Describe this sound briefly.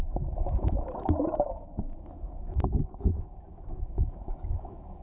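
Muffled underwater sound from a camera submerged in a swimming pool: water sloshing and gurgling around it, with many irregular knocks and thumps as it is moved through the water.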